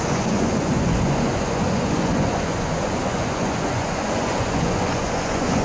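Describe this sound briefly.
Steady rush of whitewater from river rapids around the kayak, with waterfalls behind, and some wind on the microphone.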